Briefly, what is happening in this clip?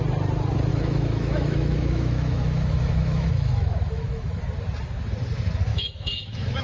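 Street noise under a heavy, steady low rumble.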